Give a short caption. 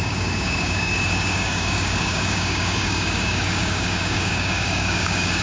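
New Holland TX62 combine harvester running steadily as it cuts and threshes a crop of field beans, a constant engine hum over machinery noise.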